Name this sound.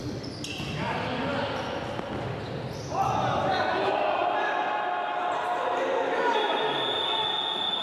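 futsal game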